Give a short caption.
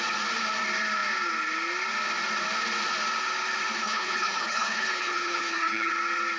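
Jeep Wrangler engine running at low revs while crawling up a rocky trail, its pitch slowly rising and falling with the throttle, over a steady high whine.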